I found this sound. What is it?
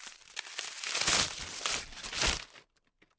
A crumpled up piece of paper being flattened back out again.
paper, wastepaper, scrunched, crumpled, ball